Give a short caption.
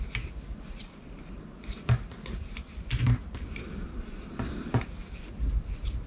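Knitting needles clicking and tapping together at an irregular pace as stitches are worked by hand, with a faint rustle of yarn between the clicks.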